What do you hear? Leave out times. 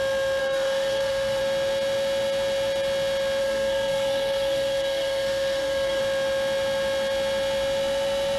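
Align T-Rex 450 electric RC helicopter in flight, heard from a camera mounted on the airframe: a loud, steady, high whine from its brushless motor and drive gears spinning the rotor.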